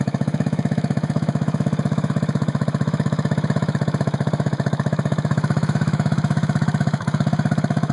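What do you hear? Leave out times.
Freshly assembled turbocharged sport ATV engine idling steadily with no revving, run for a final leak check after assembly.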